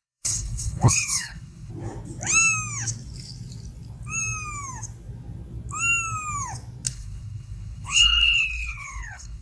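Orange kitten meowing five times, high thin calls that rise and fall in pitch, the last one the longest, over a low rumble.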